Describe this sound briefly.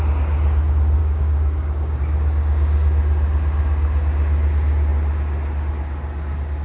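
Commuter train crossing a steel girder bridge overhead: a steady low rumble of multilevel coaches rolling over the span.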